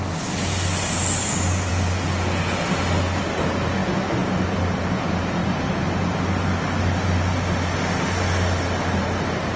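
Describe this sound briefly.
A Taiwan Railways DR3100 diesel multiple unit passing through a station without stopping: its diesel engines hum steadily under the rush of wheels on rail.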